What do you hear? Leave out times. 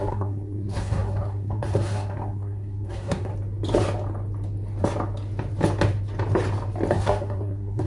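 A wooden spoon stirring penne pasta salad in a large bowl: irregular scrapes, knocks and soft clicks against the bowl, over a steady low hum.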